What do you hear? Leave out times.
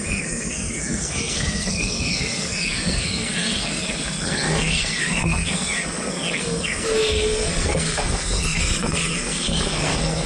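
Several birds calling and chirping, short whistled notes overlapping one another over a low outdoor background, with a few sharp knocks in between.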